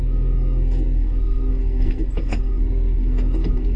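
A Caterpillar 966H wheel loader's diesel engine running steadily, heard from inside the cab. A faint backup alarm beeps about once a second throughout, with a few light clicks.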